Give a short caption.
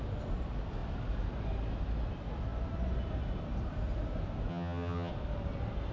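Downtown city street ambience: a steady low rumble of traffic with faint voices of passers-by.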